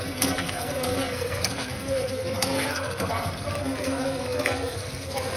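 Metal spatula stirring a thick curry in a frying pan, scraping the pan with a few sharp clicks, over a steady wet hiss from the cooking gravy and a wavering hum.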